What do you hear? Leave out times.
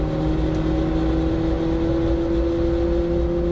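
Mercedes-AMG A 45's turbocharged 2.0-litre four-cylinder accelerating, its pitch climbing slowly.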